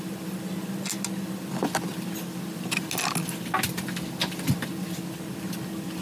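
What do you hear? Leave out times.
Scattered light clicks and taps, singly and in small clusters, over a faint steady low hum.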